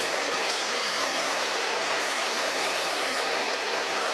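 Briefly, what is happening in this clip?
Automatic paint-pail filling and conveyor line running: a steady machine noise with a few faint clicks.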